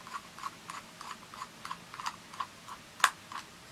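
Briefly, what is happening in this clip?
Small screwdriver turning the little brass screws out of a Wylex plug.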